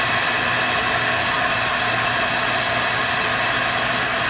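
Heat gun running, its fan blowing a steady rush of air with a faint low motor hum underneath.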